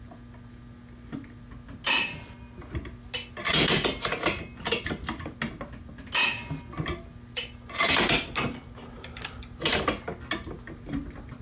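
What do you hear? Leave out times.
Click-type torque wrench breaking over against a dead-weight calibration rig.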